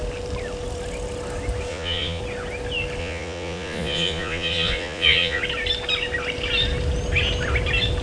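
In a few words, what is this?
birds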